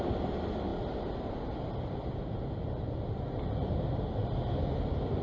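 Steady rushing noise of ocean surf at a sea-rock ledge, with wind buffeting the microphone.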